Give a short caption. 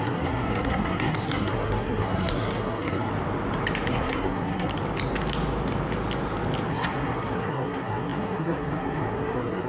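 Aluminium foil perm wraps crinkling as hair strands are twisted and folded into them: many small, quick crackles.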